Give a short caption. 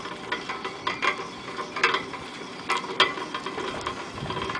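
A steel wire rope working against the ferry's steel post under a wooden lever, giving irregular metallic clicks, knocks and creaks.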